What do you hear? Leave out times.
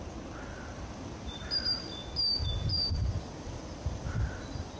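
Small birds calling: two short runs of quick high notes, with lower single calls in between, over wind gusting on the microphone.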